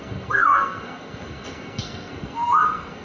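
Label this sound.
parrot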